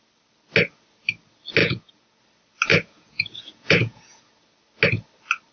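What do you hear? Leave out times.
Computer mouse clicking at irregular intervals, single clicks and quick pairs.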